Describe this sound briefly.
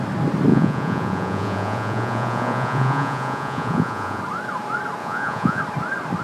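Emergency vehicle siren.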